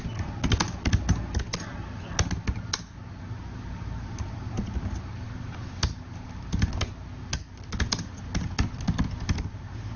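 Computer keyboard being typed on, irregular clicks of keystrokes with short pauses between runs, over a low steady hum.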